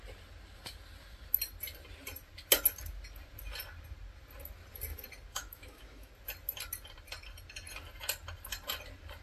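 A curtain being fitted onto a tension rod: faint, irregular light clicks and taps, the sharpest about two seconds in, over a low steady hum.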